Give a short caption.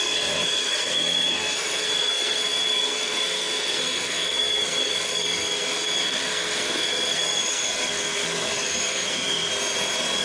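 Electric mixer running steadily as it beats cake batter, a constant motor whine over a rushing noise.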